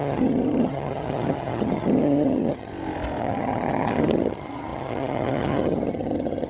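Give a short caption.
Dirt bike engine heard close up from on the bike, revving up and dropping back again and again as it is ridden, its pitch climbing in repeated sweeps.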